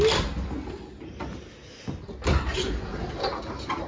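White bifold closet doors being opened: a click and a short squeak at the start, a brief rattle of the panels, then a sharp knock about two and a half seconds in.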